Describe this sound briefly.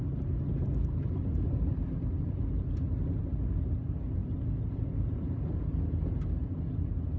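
Steady low rumble of engine and tyre noise inside a pickup truck's cab while driving on a gravel road.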